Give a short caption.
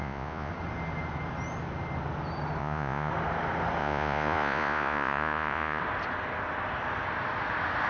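Road traffic.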